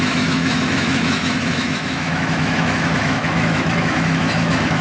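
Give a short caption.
Kawasaki ZX-7R 750 cc carburetted inline-four running steadily at a fast idle on choke, freshly started cold after standing for ten months.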